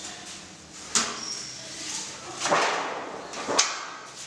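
Thin galvanized steel sheet clanking and knocking against a manual sheet-metal folding brake as it is handled and bent: a few sharp metallic hits, the loudest about halfway through, with a short ring after it.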